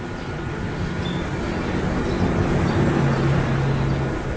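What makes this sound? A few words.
rumble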